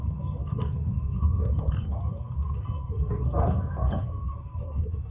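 Steady low rumble of a moving bus, heard inside the cabin, with irregular sharp clicks and rattles scattered through it.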